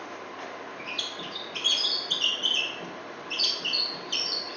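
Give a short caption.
Dry-erase marker squeaking on a whiteboard while figures are written, in two runs of short, high squeaks.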